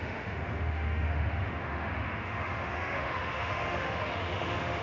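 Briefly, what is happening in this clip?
Airliner flying overhead, with a steady rumble of its engines.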